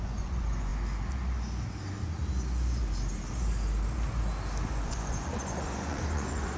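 Low, uneven outdoor rumble on a phone microphone, with no distinct hoofbeats standing out.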